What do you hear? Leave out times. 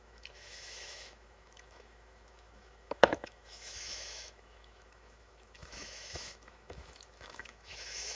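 Close-miked chewing and biting of mutton curry with rice: wet mouth clicks and smacks.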